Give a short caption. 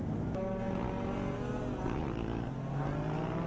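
A large group of motorcycles and scooters riding together, several engines revving up and down over and over, with the rider's own Yamaha MT-09 close by.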